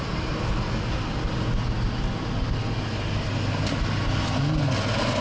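Steady low drone of a running vehicle engine, with a single sharp click about three and a half seconds in.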